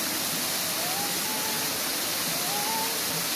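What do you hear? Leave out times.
Steady rushing hiss of running water, with faint distant voices underneath.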